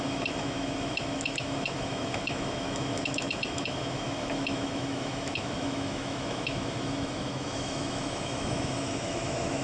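Wanhao 3D printer's menu buzzer giving short, high clicking beeps, singly and in quick runs, as its rotary control knob is turned and pressed, over the steady hum of the printer's fans. Near the end a tone starts rising in pitch.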